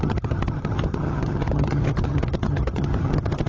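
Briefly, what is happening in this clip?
Yamaha Vixion's 150 cc single-cylinder engine running steadily while riding at around 45–50 km/h, mixed with a dense crackle of wind buffeting the microphone.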